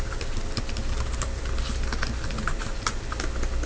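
Typing on a computer keyboard: a quick, irregular run of light keystrokes.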